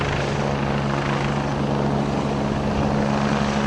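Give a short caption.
AgustaWestland AW109SP GrandNew twin-turbine helicopter hovering low and descending to land.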